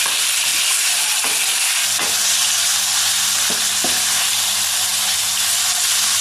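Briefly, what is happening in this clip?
Minced chicken sizzling steadily in hot oil in a non-stick wok as it is stirred with a wooden spatula.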